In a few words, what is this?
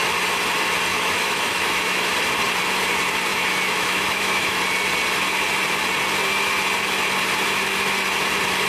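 blender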